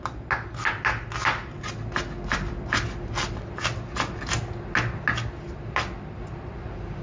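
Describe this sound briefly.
Chef's knife chopping ginger on a bamboo cutting board.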